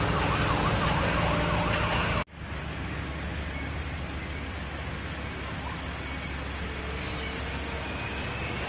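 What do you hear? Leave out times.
Heavy trucks' diesel engines running, with a siren-like wailing over them.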